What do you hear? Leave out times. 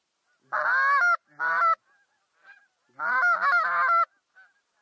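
Geese honking.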